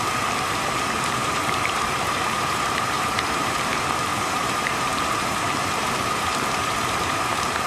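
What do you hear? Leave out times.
Water boiling together with a burning gas flame: a steady, dense bubbling and hiss that doesn't change.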